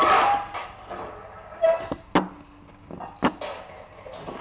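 Ceramic plates set down on a wooden table: two sharp knocks about a second apart, the first with a short ring.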